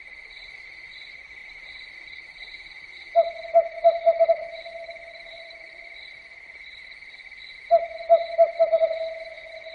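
Owl hooting: two bursts of quick stuttering hoots, about three and a half and seven and a half seconds in, each running into a held note, then a louder, lower drawn-out call starting near the end. Under it all runs a steady high chirring of insects.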